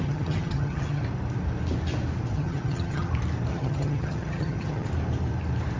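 Scattered light clicks and taps from saluki puppies over a steady low hum.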